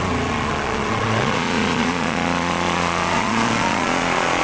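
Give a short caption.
436-cubic-inch small-block Mopar V8 running under load on an engine dyno, growing steadily louder.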